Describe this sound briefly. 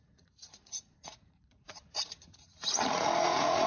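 A few clicks and knocks of handling.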